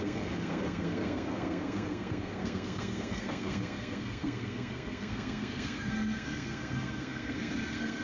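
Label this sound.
train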